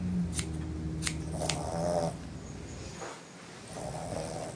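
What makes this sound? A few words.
dog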